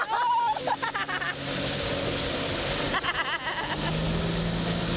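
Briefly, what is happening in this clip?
A motorboat towing an inner tube passes close through its wake, over a constant rush of water.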